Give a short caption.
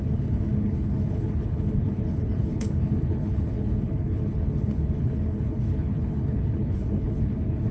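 Steady low cabin rumble of an Airbus A350-1000's Rolls-Royce Trent XWB engines idling, heard from inside the cabin, with a few faint clicks.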